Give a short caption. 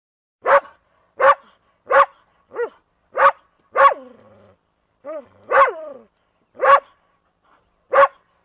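A dog barking repeatedly.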